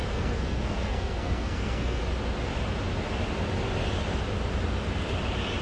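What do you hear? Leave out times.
Ship's engines running with a steady low rumble on an offshore supply vessel.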